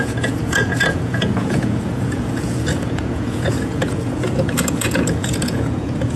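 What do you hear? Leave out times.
Hand-turned screw-type caliper piston tool clicking and clinking against a single-piston brake caliper as the piston is forced back into its bore, past a stiff new seal. The metal clicks come irregularly, a few of them ringing briefly.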